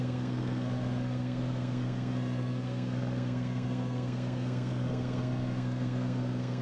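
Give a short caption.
Single-engine light aircraft's piston engine and propeller droning steadily in cruise, heard from inside the cockpit, with a constant low hum and wind rush and no change in pitch.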